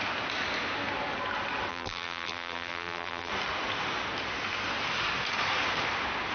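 Ice hockey play: a steady wash of skates scraping the ice and arena noise, with scattered clicks of sticks on the puck and one sharp crack about one and a half seconds in.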